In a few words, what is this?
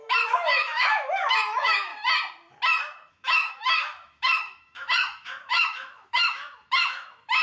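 dog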